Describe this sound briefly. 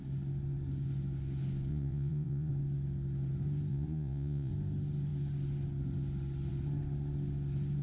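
Outboard motor of a small inflatable boat running steadily at speed, with water hissing and splashing against the hull in choppy waves. The engine note wavers briefly a few times as the boat rides over the chop.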